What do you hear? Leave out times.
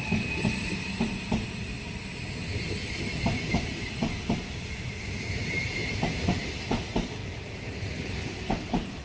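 Trenitalia 'Rock' double-deck electric train pulling away and gathering speed. Its electric drive gives a whine that slowly rises in pitch over a growing rumble.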